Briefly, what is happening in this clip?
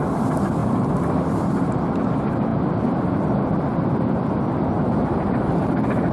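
Steady outdoor rumble of traffic with wind on the microphone.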